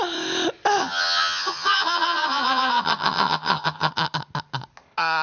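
A man laughing hard: a wavering, high-pitched cackle that breaks into a quick run of short laughs, about seven a second, followed near the end by a long drawn-out voiced sound.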